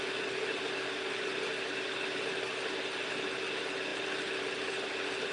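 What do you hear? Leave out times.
Steady machine hum, a constant drone holding one fixed tone.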